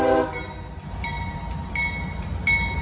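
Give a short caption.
Diesel locomotive air horn blowing as the train approaches.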